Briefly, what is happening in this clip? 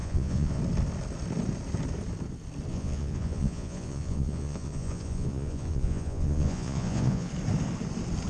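Dog sled gliding over packed snow behind a running husky team: a steady low rumble and hiss from the runners, with wind buffeting the microphone.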